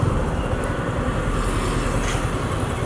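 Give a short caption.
Yamaha R15 V4 motorcycle on the move, its single-cylinder engine running under wind and road rumble.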